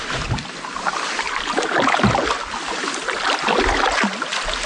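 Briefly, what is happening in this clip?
Canoe paddle strokes in calm water: paddles dipping, pulling and dripping, with water swirling along the hull.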